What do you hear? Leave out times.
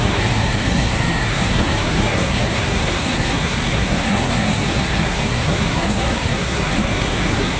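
Steady rushing hiss and roar of robotic paint spraying in a car-body spray booth, from the rotary bell atomizers and the booth airflow.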